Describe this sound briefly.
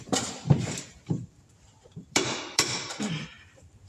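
Hand tools working in an engine bay: a long ratchet with an extension clicking, and metal tools clanking and scraping against the engine in irregular clatters.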